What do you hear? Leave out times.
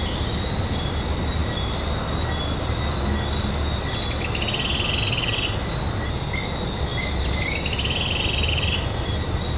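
Rainforest ambience: a waterfall's steady rush under a constant insect drone.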